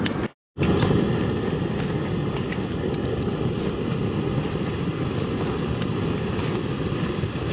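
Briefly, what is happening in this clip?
Camping stove burner running with a steady low rush under a pan of heating oil.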